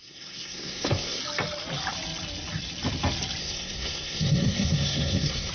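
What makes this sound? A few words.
water tap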